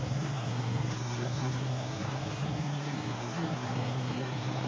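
ATV engine running at a steady speed, heard from on board while riding.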